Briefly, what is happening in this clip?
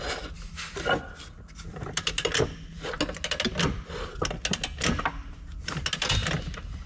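Click-type torque wrench ratcheting on the primary clutch bolt.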